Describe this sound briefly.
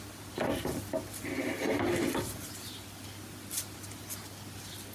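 Short handling noises.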